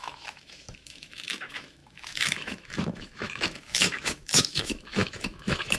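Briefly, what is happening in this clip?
Close-miked crunchy chewing of crisp food, a rapid run of sharp crackling crunches.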